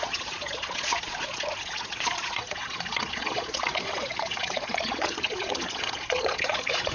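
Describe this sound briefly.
Water trickling steadily, with the short knocks of a cleaver chopping on a wooden cutting board.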